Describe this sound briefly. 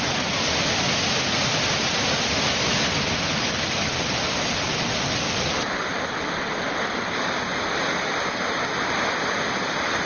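Waterfall: heavy white water rushing steadily.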